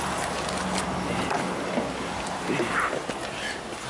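Steady low hum of a Mitsubishi Montero Sport's engine idling, with a few light clicks and knocks of handling noise.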